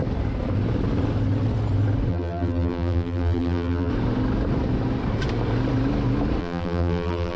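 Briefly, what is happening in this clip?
Yamaha Ténéré 700's parallel-twin engine running at low revs while riding off-road, its note drifting slightly up and down.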